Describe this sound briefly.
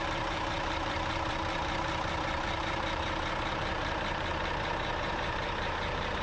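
Volvo B11R coach's six-cylinder diesel engine idling steadily, heard through the open rear engine bay.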